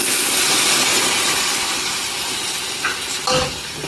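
Red chile sauce poured into a hot pot of oil-fried pork rib pieces, sizzling loudly at first and then dying away over a few seconds. Near the end a spatula knocks against the metal pot a couple of times as the stirring starts.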